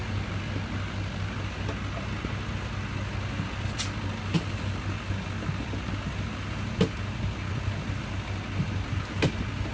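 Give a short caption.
Fairground kiddie ride running.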